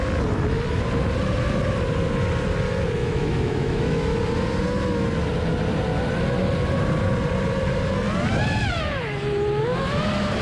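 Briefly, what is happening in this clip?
FPV quadcopter's brushless motors and propellers whining as heard from the onboard camera, the pitch following the throttle.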